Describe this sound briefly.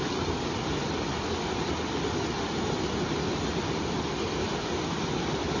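Small waterfall: stream water pouring and splashing over boulders in a loud, steady rush.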